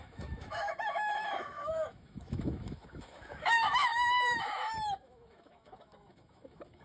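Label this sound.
rooster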